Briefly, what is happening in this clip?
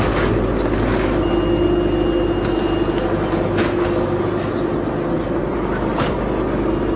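Automatic vertical packing machine running.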